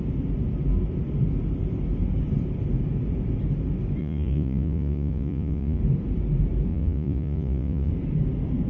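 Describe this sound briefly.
Steady low rumble of a jet airliner's engines and rushing air, heard inside the passenger cabin during the descent to land.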